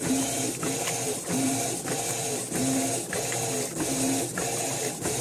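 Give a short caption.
Electrolux 12 kg top-loading washing machine in its agitation cycle.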